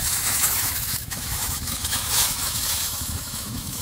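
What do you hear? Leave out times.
Wind buffeting the microphone in an uneven low rumble, with a soft rustling hiss over it.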